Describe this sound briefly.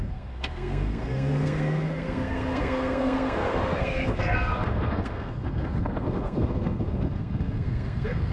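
Car being driven hard in a dirt-track race, engine working under load with heavy wind buffeting on a camera held out the driver's window and tyres on loose dirt.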